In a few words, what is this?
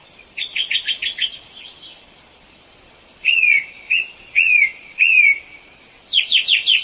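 bird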